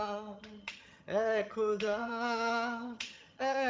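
A man singing unaccompanied, holding long notes with vibrato in short phrases, with a few sharp clicks between the phrases.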